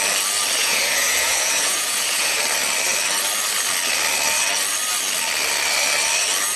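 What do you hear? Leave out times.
Electric angle grinder with a polishing pad running against a wet stone slab, its whine rising and falling as the pad is pressed and eased on the surface.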